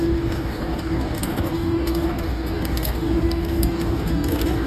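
A steady hum in a room, with scattered light ticks and taps from footsteps on a tiled floor and the phone being handled.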